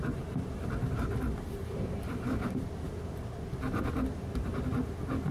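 Pen writing on paper: short scratchy strokes in irregular bursts with brief pauses, as an entry is written into a spiral-bound guest book.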